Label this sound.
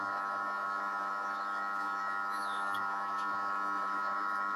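air pump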